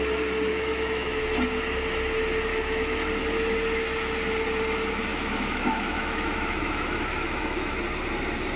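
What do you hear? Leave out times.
Diesel engine of a Dynapac single-drum road roller running steadily as the machine drives over the soil.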